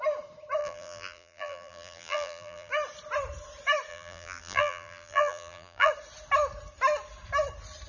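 A dog barking over and over in short, high barks, about three a second, at an even pace.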